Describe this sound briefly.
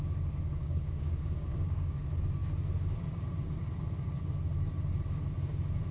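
A steady low rumble throughout.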